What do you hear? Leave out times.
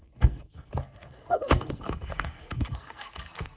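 Handling of a cardboard trading-card box, with taps and scrapes.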